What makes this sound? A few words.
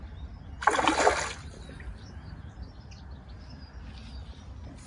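water splash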